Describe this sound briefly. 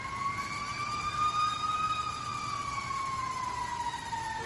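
Passing fire truck: its siren wails up and slowly falls.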